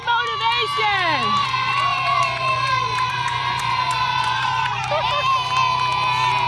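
A group of young schoolchildren cheering and shouting together, many voices overlapping in squeals and whoops, with a high held shout running through most of it.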